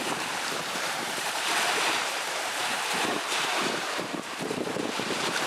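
Wind rushing on the microphone with the wash of lake waves on the shore, a steady noise that rises and falls.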